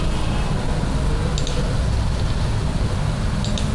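Two computer mouse clicks, about two seconds apart, over a steady low hum.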